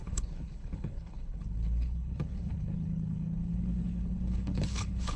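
2021 Chevrolet Silverado Trail Boss pickup driving on a dirt road: a steady low engine and tyre rumble, with an even engine hum coming up in the middle and scattered clicks and rattles, bunched near the end.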